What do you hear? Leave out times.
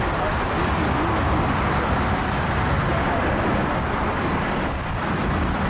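Lufthansa Airbus A320neo jet airliner on final approach, its Pratt & Whitney geared turbofan engines giving a steady rushing jet noise at near-constant loudness.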